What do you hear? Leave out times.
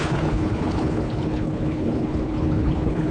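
Wind on the microphone and sea water lapping at breakwater rocks.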